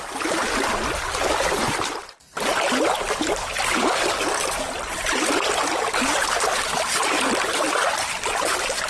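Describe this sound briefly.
Small waves lapping and splashing against shoreline rocks in irregular surges.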